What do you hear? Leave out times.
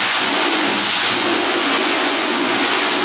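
Steady splashing hiss of a solid water jet from a hose nozzle playing over a car bonnet, rinsing panels freshly treated with spray sealant to test how the water sheets off.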